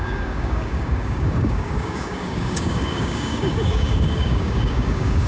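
Roadside traffic noise: a steady rumble of passing vehicles, with voices in the background and a thin high steady tone for a couple of seconds midway.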